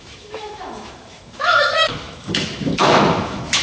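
Horse's hooves thudding on the sand of an indoor arena in a quick run of strikes, the loudest about three seconds in.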